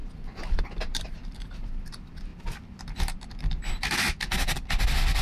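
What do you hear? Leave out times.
Metal parts and hand tools clinking and scraping as the D-handle is fitted back onto an Ingersoll-Rand 2850MAX 1-inch air impact wrench.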